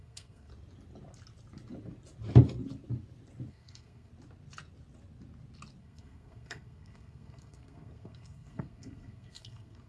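Two people chewing and biting into fried egg rolls with their mouths close to the microphone, with scattered short clicks and one loud thump about two and a half seconds in.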